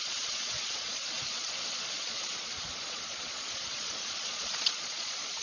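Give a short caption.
Paneer cubes sizzling in hot oil in a kadhai, a steady hiss.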